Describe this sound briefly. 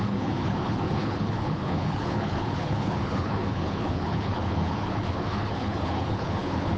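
Moscow metro train running between stations, heard from inside the car.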